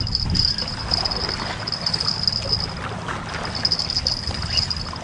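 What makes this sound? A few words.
insect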